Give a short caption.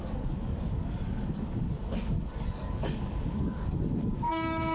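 Rumble and wheel clatter of a moving passenger train, heard from an open coach door, with clicks over the rail joints.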